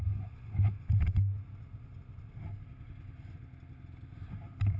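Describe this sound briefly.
Snowmobile engine running at trail speed, its pitch wandering up and down over the hiss of the track and wind.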